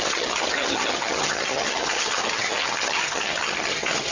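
Crowd applauding steadily, many hands clapping together to welcome a guest of honour.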